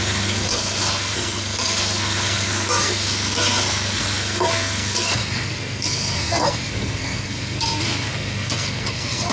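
Pieces of boal fish (wallago catfish) being stirred and fried in a pan of fried spice paste: a steady sizzle, with the spatula scraping and knocking against the pan now and then.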